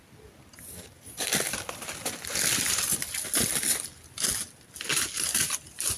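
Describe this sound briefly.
Footsteps through dry leaf litter as a person walks close past and away.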